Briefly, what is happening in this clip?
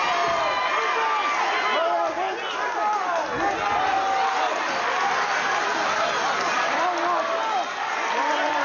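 Crowd of spectators talking and shouting over one another, many voices overlapping in a steady din.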